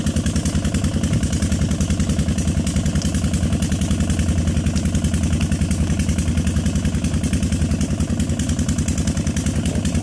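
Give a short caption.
An engine running steadily at an even idle, with a rapid, regular thudding beat.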